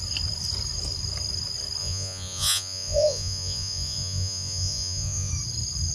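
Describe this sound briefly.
Steady high-pitched insect chorus of several overlapping tones, over a low rumble.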